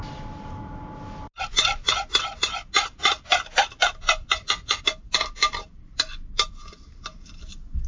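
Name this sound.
spoon and bowl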